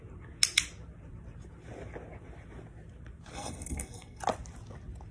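Two sharp clicks in quick succession about half a second in, then a dog crunching and chewing a treat a few seconds later.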